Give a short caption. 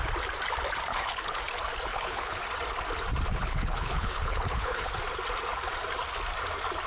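Shallow water trickling steadily through a muddy ditch.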